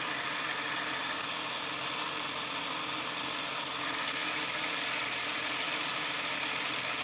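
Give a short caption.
Motorized LEGO model of a Toyota 4A-GE engine running steadily: its electric motor turning the crank, 2x2 LEGO pistons and belt-driven cam pulleys, making a steady mechanical hum with several pitched tones.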